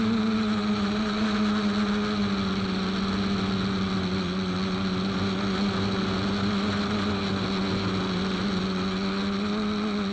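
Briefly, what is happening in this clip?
The motor of a small vehicle running steadily as it drives over grass, with a continuous hum whose pitch drifts gently up and down with speed, and a thin steady high whine.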